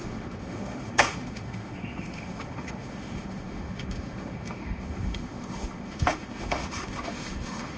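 Potato wafers being crunched, chewed and crumbled by hand, with a steady low background noise and a couple of sharp cracks, the loudest about a second in and another past the middle.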